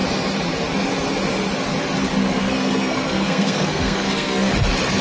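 An N-scale model train running on its track: a steady whirring hum of its small electric motor and wheels, with one short knock near the end as it rolls past.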